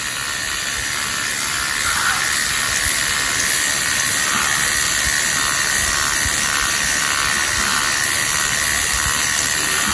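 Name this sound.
electric toothbrush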